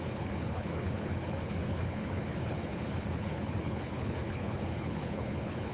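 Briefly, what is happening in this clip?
Cummins ISL9 diesel engine of a 2011 NABI 40-foot transit bus, heard from inside the bus as it rides, running with a steady low drone.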